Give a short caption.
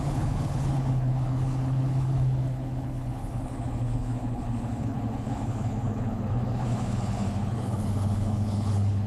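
2020 Chevrolet High Country's L5P Duramax 6.6 L V8 turbo-diesel accelerating uphill, heard from inside the cab. The stock turbo gives a high whistle that climbs and falls several times with the throttle over the engine and its tuned, deleted 5-inch straight-pipe exhaust. The aftermarket engine-bay piping brings the whistle out.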